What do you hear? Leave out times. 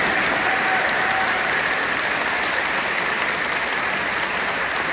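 Audience and choir applauding.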